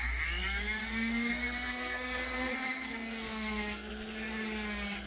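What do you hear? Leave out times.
Small handheld rotary tool whining as its bit carves and sands a wooden knife handle.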